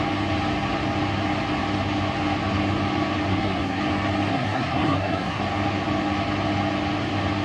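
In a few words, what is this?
washing machine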